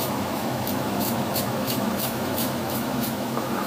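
Merkur 34C double-edge safety razor scraping through lathered stubble on the upper lip in short, faint strokes, about three a second.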